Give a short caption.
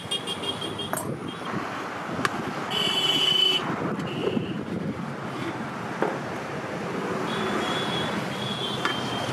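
Road traffic running past.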